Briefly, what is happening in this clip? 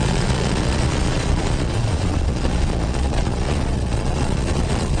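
1973 Triumph Tiger's parallel-twin engine running on the move.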